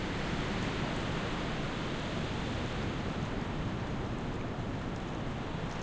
Winter Evening Wind (02.01.21)
9:20 p.m. on 2/2/21 in Huntington, NY. Recorded with a Sound Devices Mix Pre-3 and an Audio-Technica BP4025 microphone (with a Rode Blimp Windshield). The file can be looped.
frost, snow, ice, Wind, evening, winter, cold